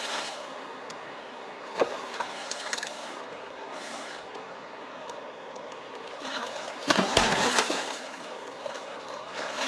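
Hooked Atlantic salmon thrashing and splashing at the surface of fast, shallow river water, over the steady rush of the current. There are several bursts of splashing, the loudest about seven seconds in.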